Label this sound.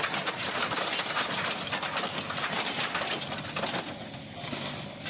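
backhoe loader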